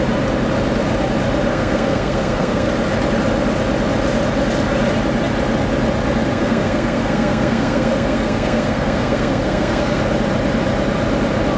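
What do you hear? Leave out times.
Steady drone of a TEP70 diesel locomotive's engine idling, an even, unchanging hum with several steady tones.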